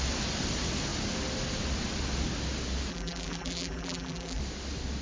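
Wind rushing steadily, with gusts buffeting the microphone in irregular low rumbles.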